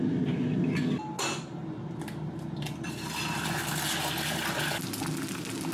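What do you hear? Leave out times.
Kitchen pans being handled at a stove.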